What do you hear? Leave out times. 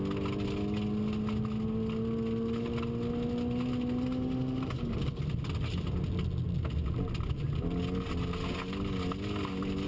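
Mk1 Mini Cooper S's four-cylinder A-series engine driven hard at rally pace, heard inside the cabin.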